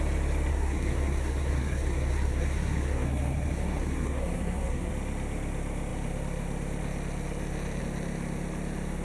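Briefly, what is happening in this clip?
Volkswagen Passat 2.0 TDI four-cylinder diesel idling.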